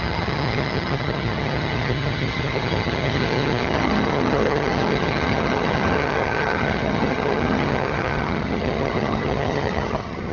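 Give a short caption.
An LNER Azuma passenger train passes close by.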